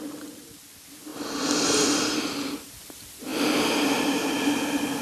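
A woman breathing deeply through the nose: one breath in of about a second and a half, a short pause, then a long breath out.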